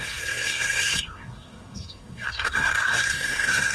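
A hand finishing tool scraping over fresh, wet concrete while a construction joint is tidied. Two gritty strokes with a pause of just over a second between them.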